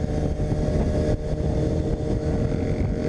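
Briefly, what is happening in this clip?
Sport motorcycle engine pulling hard at speed under the rider.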